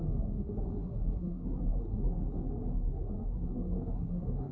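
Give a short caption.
Loud, steady wind rumble on the microphone of an action camera on a moving bicycle.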